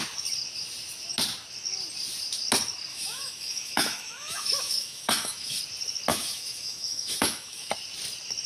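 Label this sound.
machete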